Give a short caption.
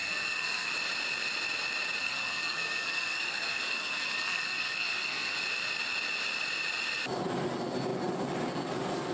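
F-16 fighter's jet engine running on the ground: a steady high-pitched whine made of several whistling tones over a rushing noise. The mix changes abruptly a few times.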